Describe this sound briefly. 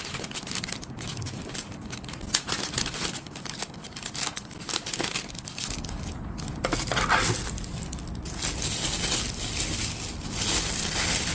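Clear plastic packaging bags crinkling and rustling in the hands during unpacking, with irregular sharp crackles.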